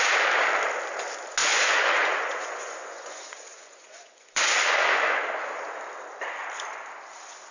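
Three shotgun shots at steel targets: the second about a second and a half after the first, the third about three seconds after that. Each shot is followed by a long fading ring.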